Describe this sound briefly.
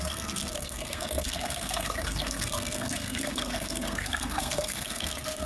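Aquarium water trickling and bubbling steadily, as from a filter outflow, with fine crackle and no change throughout.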